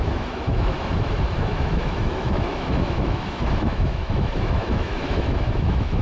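Wind buffeting the microphone at a moving train's window, over the rumble of the train running along the track; loud and gusty.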